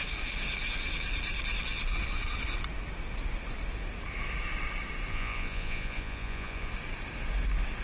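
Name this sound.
kayak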